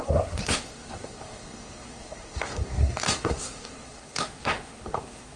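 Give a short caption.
Rigid plastic top loaders holding trading cards clicking and clacking against each other as a stack is flipped through and handled, a series of sharp taps with about four louder clacks.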